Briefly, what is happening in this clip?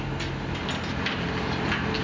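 A gillnet fishing boat's engine running with a steady low hum that shifts in pitch a few times, with scattered knocks and clatter from the net handling on deck.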